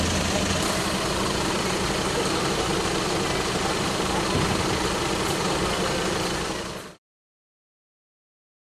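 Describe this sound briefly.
Outdoor traffic ambience with a few short high chirps.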